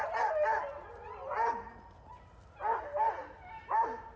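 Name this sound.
dog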